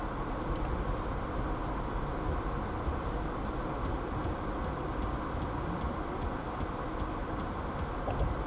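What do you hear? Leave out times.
Steady road noise inside a car cruising at highway speed: tyre and wind noise, even in level and heaviest in the low end.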